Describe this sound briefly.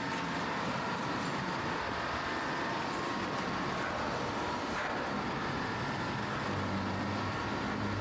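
NCK 605 crawler crane running steadily while working, its engine and winch gear making a continuous mechanical drone.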